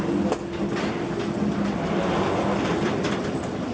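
Steady mechanical hum of a railway station concourse, with a few footsteps or light knocks about half a second in.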